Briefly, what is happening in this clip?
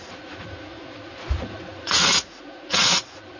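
MIG welder stitch-welding car-body sheet steel.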